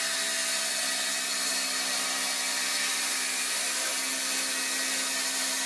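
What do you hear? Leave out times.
A 220-volt electric abrasive cut-off saw runs and grinds through a steel tube, throwing sparks.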